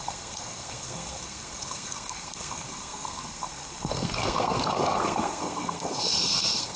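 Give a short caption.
Scuba diver breathing through a regulator underwater: short high hisses of inhalation through the regulator alternate with bursts of bubbling as exhaled air vents. There are about four exhalations, with slow pauses between breaths.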